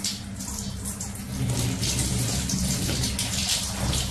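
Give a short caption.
Water poured from a plastic dipper over a baby monkey being bathed, splashing and trickling in several pours.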